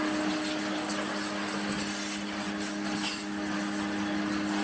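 Agaro Royal 1800-watt electric pressure washer running steadily: its pump motor hums under the hiss of the high-pressure water jet spraying onto a motorcycle's engine and exhaust.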